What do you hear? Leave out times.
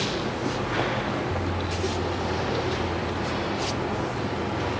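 Industrial laundry machinery running with a steady low hum.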